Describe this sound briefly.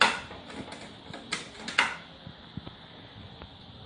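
A spirit level and wooden batten knocking against a brick wall as they are set in place: a few sharp knocks.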